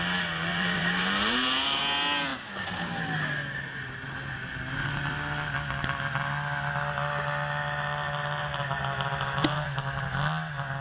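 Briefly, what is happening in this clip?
Two-stroke engine of a modified 2004 Sno Pro race snowmobile running at a steady high pitch, with small rises and falls in engine speed.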